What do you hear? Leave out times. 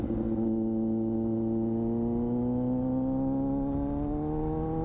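Kawasaki Z900's inline-four engine running under way on the road, its note rising and falling several times as the throttle is opened and eased.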